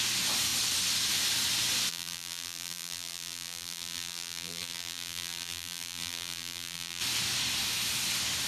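Sliced baby portobello mushrooms sizzling steadily in oil and butter in a skillet as they sauté down.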